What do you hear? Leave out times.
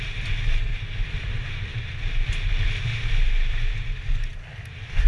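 Wind buffeting the microphone of a helmet-mounted camera on a downhill mountain bike run at speed, over a steady rumble of the bike rolling and rattling on the dirt trail, with occasional knocks from bumps.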